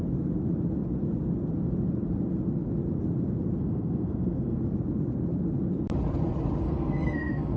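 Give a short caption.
Steady low rumble of engine and airflow noise inside the cabin of a Ryanair Boeing 737-800 in flight, from its CFM56-7B turbofans.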